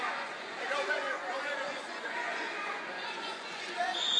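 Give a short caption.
Spectators and coaches talking over one another in a gym.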